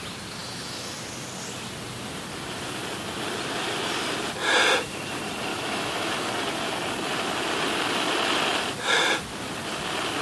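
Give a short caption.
Long, soft breaths blown into a smouldering char-cloth ember inside a jute-rope tinder bundle to coax it into flame.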